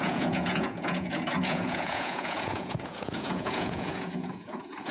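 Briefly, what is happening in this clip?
John Deere 410 backhoe's diesel engine running under load while its bucket crushes a rear projection TV, with repeated cracking, scraping and crashing of plastic and sheet metal.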